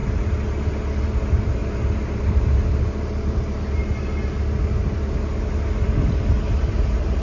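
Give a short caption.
Excavator's engine running steadily with a low, even engine note.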